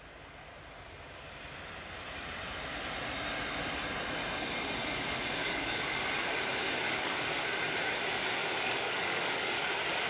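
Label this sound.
passenger train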